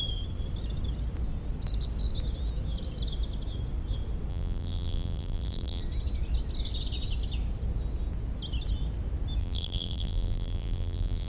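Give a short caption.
Several songbirds singing and calling, a busy mix of short chirps, trills and quick rising and falling notes, over a steady low rumble.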